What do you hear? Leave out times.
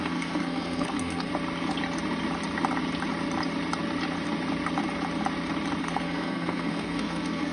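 Single-serve coffee brewer pumping hot water into a mug: a steady pump hum with the pour running.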